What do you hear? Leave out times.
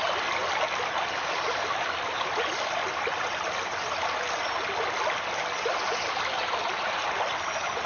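Shallow brook flowing over a gravel riffle: a steady, even rush of running water.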